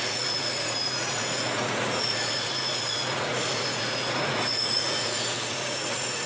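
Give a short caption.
Delta bandsaw running, its quarter-inch blade cutting a circle in a board as the piece is turned on a pivot-pin jig. A steady motor hum sits under a high, slightly wavering whine from the blade in the cut.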